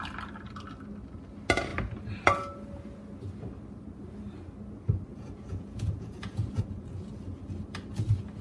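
Kitchenware being handled at the sink: a few knocks and clinks, one about two and a half seconds in ringing briefly, then only faint scattered taps.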